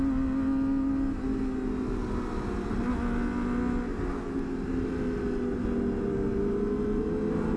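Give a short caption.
Kawasaki ZX-25R inline-four engine running at high revs under way.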